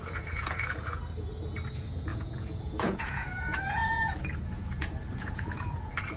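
Fired clay tea cups clicking and knocking against each other as they are picked out of the straw ash, with one sharp knock about two and a half seconds in. Just after the knock a chicken calls briefly.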